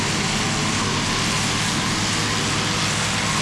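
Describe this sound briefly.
Fendt tractor working with front and side mowers: a steady diesel engine drone under load, with a broad hiss from the mowers cutting grass.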